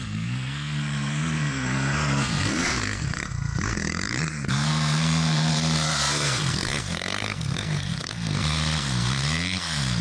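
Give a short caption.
Dirt bike's single-cylinder engine revving hard in repeated rising and falling surges as it climbs a loose sandy slope, with sand and gravel clattering and scraping.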